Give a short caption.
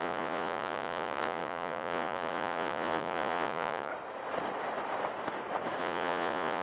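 CAT M315C wheeled excavator working, a steady noise from its engine and hydraulics as it slews and moves its bucket.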